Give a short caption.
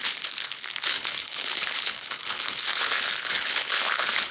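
Clear plastic packaging crinkling and rustling in a steady run of small crackles as a strip of sealed diamond-painting drill bags is handled and unwrapped.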